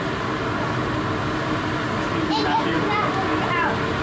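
Distant kids' voices calling out and chattering, words unclear, starting about two and a half seconds in, over steady background noise.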